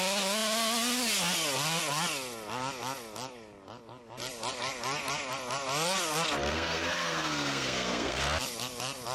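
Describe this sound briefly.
HPI Baja 5B's small two-stroke gasoline engine revving hard as the RC buggy is driven.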